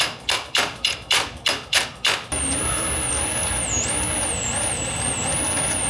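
Rapid, evenly spaced metallic strikes, about three a second, each ringing briefly, that stop abruptly a little under two and a half seconds in. A steady hiss with a thin, wavering high whine follows.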